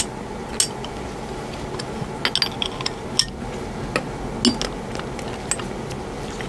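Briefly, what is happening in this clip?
Steel spanners and small metal parts clinking on a workbench.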